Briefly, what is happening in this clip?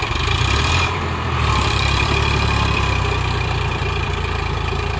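Eicher 551 4WD tractor's diesel engine running.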